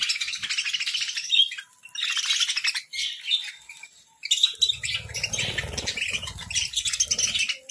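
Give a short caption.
Several pet budgerigars chirping and chattering without a break, with a few low thumps among the calls.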